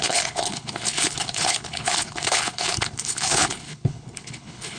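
Foil wrapper of a Pokémon TCG Fates Collide booster pack crinkling and tearing as it is pulled open by hand. The crinkling stops at about four seconds, just after a single soft knock.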